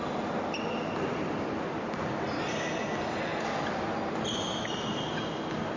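Basketball players' sneakers squeaking on a gym floor in short high squeals, with a basketball bouncing, over a steady wash of crowd and hall noise.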